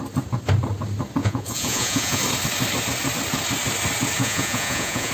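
Chopped garlic dropped into hot vegetable oil with cumin seeds in a kadai, frying: a few light clicks, then a steady sizzle that starts suddenly a little under two seconds in.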